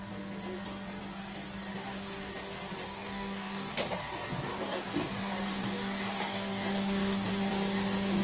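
A steady machine hum with a sharp click about three and a half seconds in.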